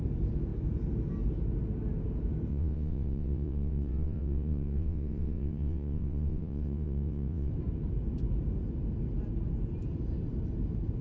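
Steady low rumble of cabin noise inside a Boeing 737-8 MAX: engine and airflow noise heard from a window seat over the wing, on approach with the flaps extended.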